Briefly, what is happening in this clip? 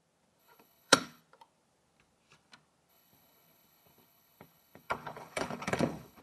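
Hands fitting the metal parts of an open-frame PC case together.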